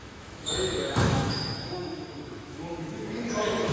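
A basketball strikes hard about a second in, with high sneaker squeaks on the court floor and players' voices.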